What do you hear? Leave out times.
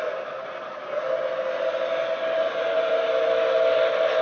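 O-gauge model steam locomotive blowing its whistle as it passes: a short blast.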